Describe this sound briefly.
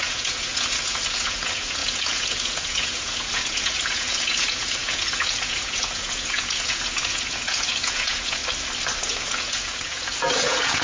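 Chunks of slow-cooked pork shoulder frying in hot oil in a nonstick skillet: a faint, steady sizzle with crackles as the outsides crisp.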